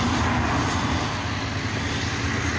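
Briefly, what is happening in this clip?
Road traffic.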